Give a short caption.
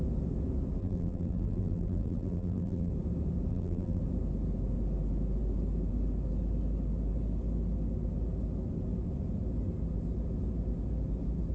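Steady low rumble of an Airbus A320-200 heard from inside the cabin, its jet engines running as the aircraft rolls along the ground.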